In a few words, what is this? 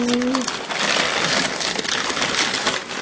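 plastic bag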